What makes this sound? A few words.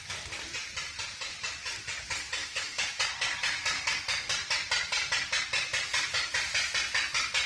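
pulsing hiss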